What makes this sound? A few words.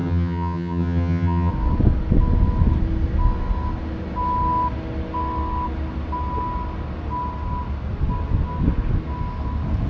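backup alarm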